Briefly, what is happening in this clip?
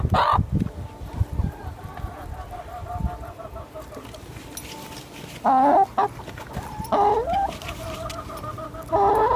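Backyard hens, a Barred Rock among them, squawking loudly and insistently over and over.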